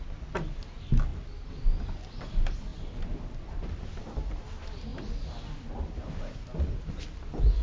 wooden floor, Tofukuji gardens, Kyoto - walking
gardens sonority, from veranda, steps
Kyōto-fu, Japan